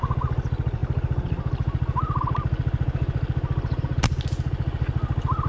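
A small engine idles with a steady, rapid low putter. Over it come a few short trilling bird calls and one sharp click about three and a half seconds in.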